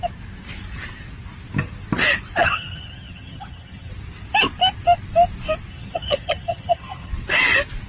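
Small terrier barking in a few sharp, separate barks, the loudest near the end.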